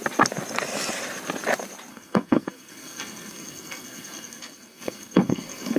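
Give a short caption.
Close-miked eating: wet chewing and lip-smacking clicks, mixed with fingers squishing rice and curry against a steel plate. The sounds come in irregular clusters with short pauses between them.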